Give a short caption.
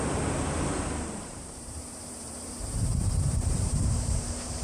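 Cicadas buzzing in a steady high-pitched chorus.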